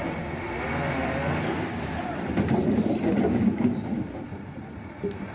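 Diesel engine of a loaded Tata SE 1613 lorry running as the truck drives slowly forward, louder from about two seconds in, then easing off near the end.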